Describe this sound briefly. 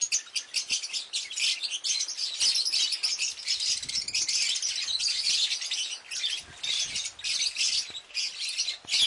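A flock of masked and Fischer's lovebirds chattering in an aviary: a dense, continuous mass of shrill, high-pitched chirps and squawks.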